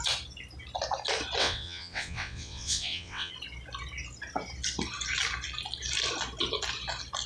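Close-miked wet eating sounds: chewing and mouth smacking on saucy fried chicken, with scattered sharp clicks and sticky crackles as the meat is pulled apart with a fork.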